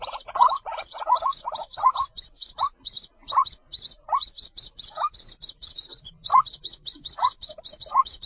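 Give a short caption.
White-breasted waterhen chicks peeping, calling for their parent, as a lure recording.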